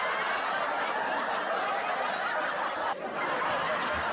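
Several people laughing and snickering together, with a short break about three seconds in.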